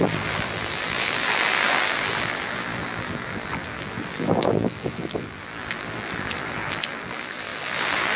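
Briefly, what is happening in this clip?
Small waves washing onto a sandy beach.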